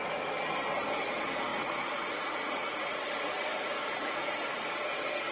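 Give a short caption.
Handheld gas torch burning with a steady hiss as it heats a copper pipe joint for soldering.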